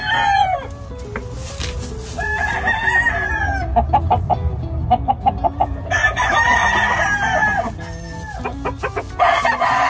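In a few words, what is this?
rooster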